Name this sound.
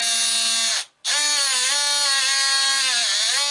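power sander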